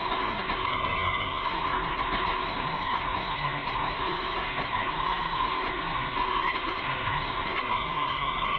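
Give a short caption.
Reptile Cloud 149 V2 FPV quadcopter's motors and propellers whining steadily, heard from the camera on the drone, over a rush of noise.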